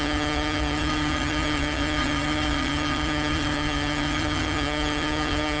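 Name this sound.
electrical hum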